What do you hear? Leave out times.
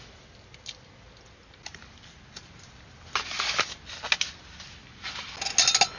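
Camping kitchen gear being handled.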